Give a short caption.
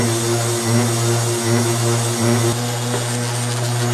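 Random orbital sander running steadily while sanding a cedar box, a loud even whir with a low motor hum.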